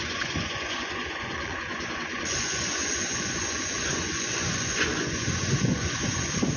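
Heavy diesel truck engine idling steadily, with a hiss that comes in suddenly about two seconds in and continues.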